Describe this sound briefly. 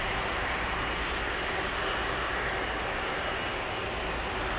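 Jet engines of an Airbus A330-300 at low taxi thrust: a steady, continuous engine roar and whine as the airliner rolls slowly along the taxiway.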